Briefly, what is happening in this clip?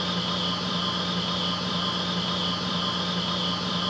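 Steady hum over a constant hiss, with a high tone that wavers slightly; nothing changes throughout.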